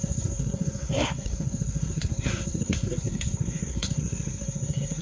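Steady high-pitched insect drone over a rapid low pulsing hum, with a few faint ticks scattered through.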